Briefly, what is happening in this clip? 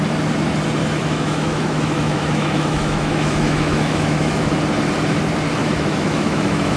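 John Deere combine harvester running while cutting wheat: a steady engine hum with a constant low tone over the rushing noise of the header and threshing, slowly growing louder as it approaches.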